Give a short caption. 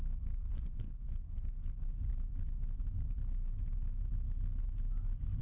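Steady low rumble of wind buffeting an action camera's microphone while riding down a dirt road, mixed with vehicle travel noise and scattered small ticks and rattles from the rough surface.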